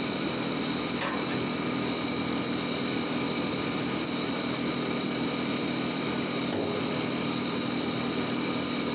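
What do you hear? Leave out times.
A steady mechanical hum with a thin high whine runs throughout.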